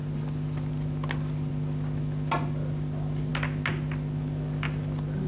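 Snooker break-off shot: sharp clicks of the cue tip and of the balls striking the pack of reds and each other, the loudest about two seconds in, followed by a few lighter clicks. A steady low hum runs underneath.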